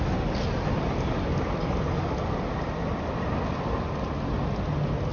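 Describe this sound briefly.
Street traffic noise from passing road vehicles.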